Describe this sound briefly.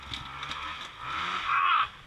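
Knocks and scrapes of a dirt bike being wrestled by hand in a muddy rut.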